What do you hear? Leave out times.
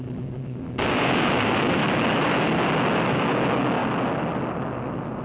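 Bomb explosion on an old film soundtrack: a steady low drone.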